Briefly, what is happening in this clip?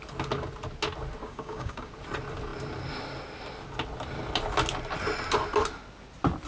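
Cuttlebug die-cutting machine being hand-cranked.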